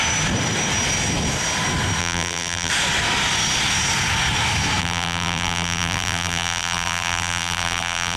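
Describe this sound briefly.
Aircraft engines running loudly and steadily.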